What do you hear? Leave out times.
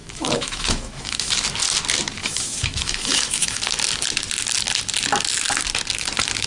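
White foam packing wrap crinkling and rustling in a child's hands as the package is unwrapped.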